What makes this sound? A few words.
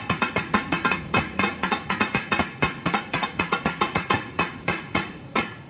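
spatulas on griddle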